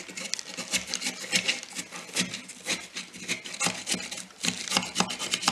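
Raw potato grated on a small metal grater, in repeated rasping strokes about two to three a second.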